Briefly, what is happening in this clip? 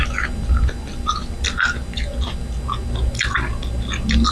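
A person biting and chewing firm mango slices, with irregular crisp crunches.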